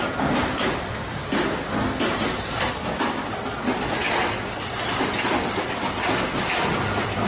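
Irregular knocking on sheet metal as a fuel tank is worked by hand, a sharp knock roughly every half second to second over steady workshop noise.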